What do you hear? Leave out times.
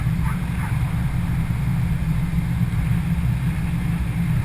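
Muffled low rumble of a 2011 Ford Edge driving slowly, picked up by a camera stuck to its roof.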